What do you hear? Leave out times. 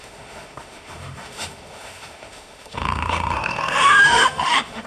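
Pigs grunting in a series of short separate calls.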